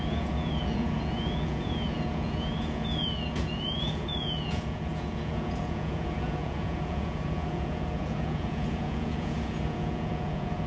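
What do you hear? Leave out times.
Diesel engine of a fire truck running steadily at the fire scene.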